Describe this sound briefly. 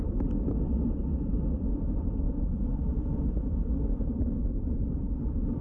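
Wind rushing over an action-camera microphone on a road bicycle at racing speed: a steady, loud, low rumble.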